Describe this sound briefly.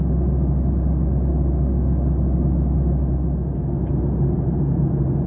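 Steady, loud rumble inside the cabin of a Boeing 737-800, its CFM56-7B engines running.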